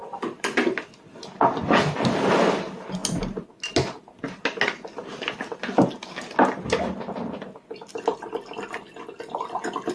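Light, scattered clicks and taps of a child's plastic training chopsticks against a plate, the sharpest two near 1.5 and 6.5 seconds in. A short stretch of soft rustling comes about one and a half seconds in.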